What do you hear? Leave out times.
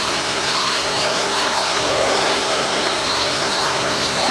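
Steady outdoor background hiss with faint distant voices and light water splashing from a polar bear swimming and mouthing a floating toy.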